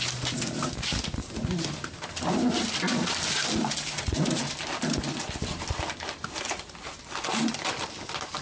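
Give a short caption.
Cockapoo puppies (Show Cocker x Miniature Poodle) making many short, low pitched calls one after another, with scattered clicks in between.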